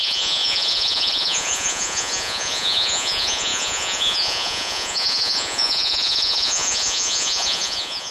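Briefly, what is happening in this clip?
Several songbirds singing at once, a dense mix of high chirps and short rapid trills that overlap continuously.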